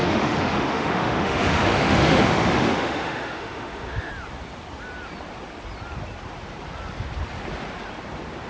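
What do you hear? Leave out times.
Surf washing in and out in slow swells.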